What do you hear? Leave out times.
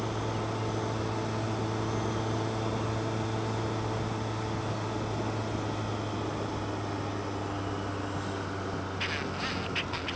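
Road vehicle's engine heard from on board with wind and road noise: the engine note sinks slowly as the vehicle eases off and slows.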